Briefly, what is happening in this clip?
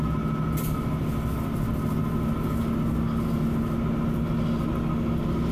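Diesel railcar heard from inside the car as it pulls away from a station. Its engine runs under power with a steady note.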